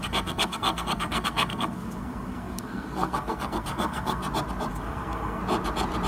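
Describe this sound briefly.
A coin scratching the coating off a scratch card in rapid back-and-forth strokes. The strokes come in four bursts separated by brief pauses.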